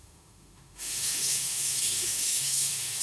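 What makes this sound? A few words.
water tap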